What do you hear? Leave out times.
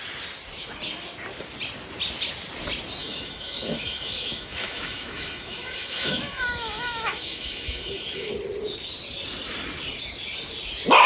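A cat fending off a playful puppy.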